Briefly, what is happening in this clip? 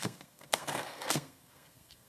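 Cardboard box being unpacked: packing tape slit and torn, cardboard flaps and packing rustling, with scattered knocks and thuds as a hard plastic case is handled and set down on a wooden tabletop.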